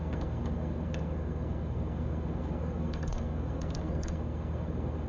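Light metallic clicks of a wrench tightening a motorcycle clutch cable adjuster lock nut, with one sharper click about three seconds in and a few more soon after, over a steady low hum.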